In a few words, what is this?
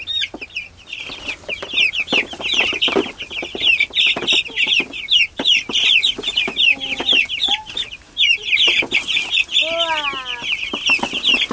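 chickens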